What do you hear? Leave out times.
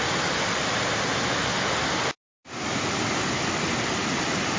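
Steady rush of the Lolaia waterfall on the Sibișel river, two streams of water pouring over rock into a pool.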